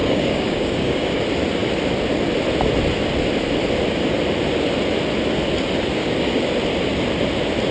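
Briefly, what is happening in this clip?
Steady rush of water pouring over a wide dam spillway across the river.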